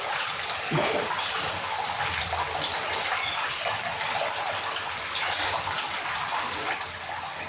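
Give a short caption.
Handling sounds as a woven doormat is laid on a tiled floor and a small 12 V air compressor is set on it: soft rustling and a few light knocks.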